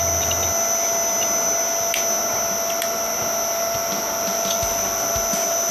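Electric twin-shaft shredder running empty: a steady motor whine over a low hum. Two sharp clicks come about a second apart, a little over one and a half seconds in.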